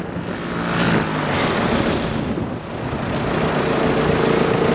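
Bashan 250 quad's engine revving as it rides across loose sand. The pitch climbs, sags briefly about three seconds in, then builds again.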